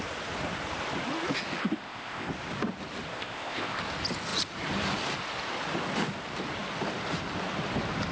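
Water splashing and sloshing around a canoe, with wind buffeting the microphone and a few sharp knocks scattered through.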